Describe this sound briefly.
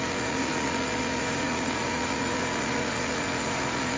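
Fluid extraction pump running steadily while it sucks old gear oil out of a differential housing.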